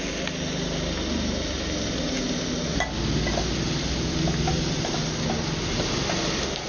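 Soya chunks frying in oil in a non-stick kadai, stirred with a metal spatula that scrapes and taps against the pan, with one sharp knock about two and a half seconds in.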